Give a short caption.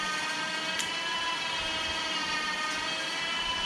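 A motor running steadily, a droning whine with many overtones whose pitch wavers slowly up and down.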